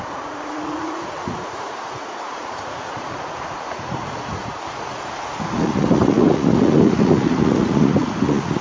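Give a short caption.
Wind buffeting the camera microphone.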